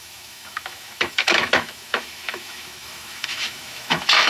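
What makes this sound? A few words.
knocks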